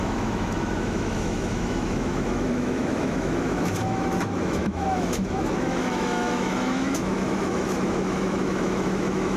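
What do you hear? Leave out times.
Diesel engine of a Sany concrete pump running steadily.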